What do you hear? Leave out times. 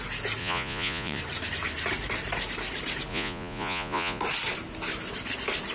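Wire whisk stirring chocolate milkshake powder and water in a plastic bowl.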